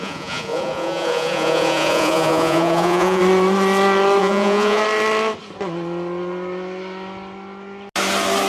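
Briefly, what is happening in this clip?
Hill-climb race car engine at full throttle, revving up through the gears: its pitch climbs, drops sharply at each gearchange, and climbs again.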